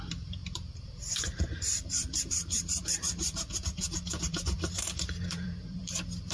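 Snap-off craft knife blade cutting through a paper drinking straw as the straw is turned against it: a quick run of small clicks and scratches, with a few sharper snaps later on.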